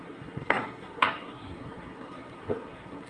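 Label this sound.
strainer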